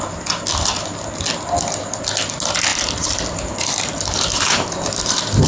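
Plastic packet crinkling and tearing in short crackles as a new speedometer worm gear set is unwrapped by hand, with a dull thump near the end.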